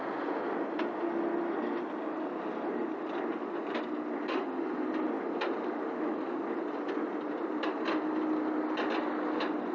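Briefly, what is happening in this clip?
Marolin 500 flail mulcher head on a truck-mounted articulated arm running steadily as it chops roadside grass, a constant mechanical hum with sharp cracks at irregular moments as cut material and debris strike the rotor.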